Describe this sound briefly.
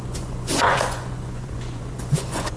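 Kitchen knife cutting through a bottle gourd and knocking on a plastic cutting board.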